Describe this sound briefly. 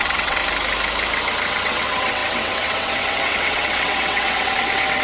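Homemade band sawmill running steadily with a constant mechanical drone while sawing an acacia log.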